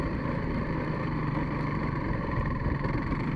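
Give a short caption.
Engine of a small vehicle running steadily at low speed, heard close up from on board as it moves along.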